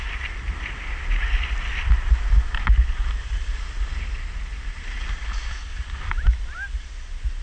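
Wind buffeting a helmet or body-mounted action camera's microphone while skiing downhill, over the hiss and scrape of skis on packed snow. A sharp knock comes about two and a half seconds in, and another a little over five and a half seconds in.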